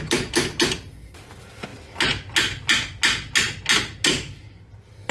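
A hammer tapping the lower, non-eccentric strut-to-knuckle bolt on a Subaru Outback's front strut to drive it through the holes, in quick metallic blows with a short ring. A few come in fast succession, then after a pause about seven more at roughly three a second, and a last single blow near the end.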